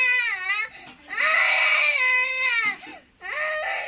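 Baby crying in long loud wails, each dropping in pitch at its end, with short breaths between them; three wails in all.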